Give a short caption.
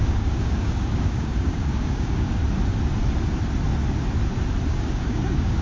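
A rocky mountain stream rushing over boulders and rapids: a steady, unbroken sound of white water.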